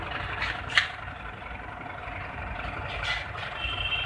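Small thermoacoustic engine running steadily, its flywheel spinning at about 1200–1500 rpm, with a low, even hum. A few sharp clicks come through, one about a second in and one near the end.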